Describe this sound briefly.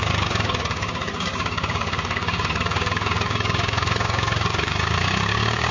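Swaraj 744 FE tractor's three-cylinder diesel engine running, pulling a loaded trailer through loose dirt, its engine speed rising and falling several times.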